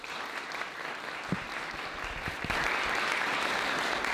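Audience applauding, growing louder about halfway through.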